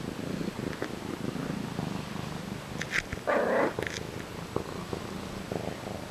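Domestic cat purring steadily while being stroked. About three seconds in there is a sharp click, followed at once by a short pitched call.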